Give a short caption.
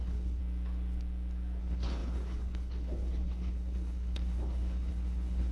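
A steady low hum through a church sound system, a few level tones that slowly grow louder, with a few faint knocks and rustles over it.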